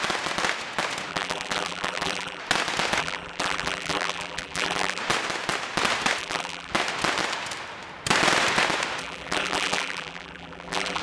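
Roman candle firing shot after shot, about one a second: each shot a sharp pop followed by the dense crackle of crackling chrysanthemum stars, in its finale. The last shot comes near the end and its crackle fades out.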